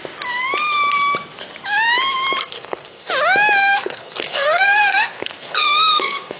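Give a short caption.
Newborn Miniature Pinscher puppy crying.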